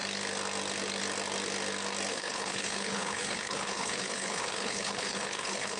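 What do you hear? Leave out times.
Mechammer MarkII electric planishing hammer speeding up with a rising whine.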